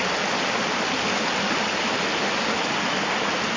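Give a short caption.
Mountain stream running over rocks and a small cascade: a steady rush of water.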